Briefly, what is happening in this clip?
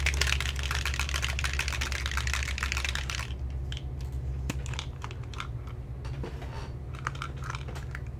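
Foam ink-blending brush scrubbed quickly over cardstock on a craft mat.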